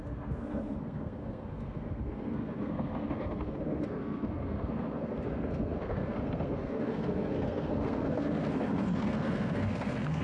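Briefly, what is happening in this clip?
Watercraft engine running steadily at speed, with wind buffeting the microphone and water rushing past.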